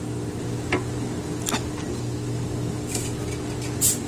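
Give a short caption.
Steady low machine hum in a room, with a few short clicks and scratches scattered through it as a kitten claws and bats at the legs of a wooden TV tray.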